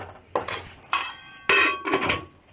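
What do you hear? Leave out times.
Steel ladle knocking and scraping against a stainless steel kadhai as moong flour is stirred into ghee for roasting.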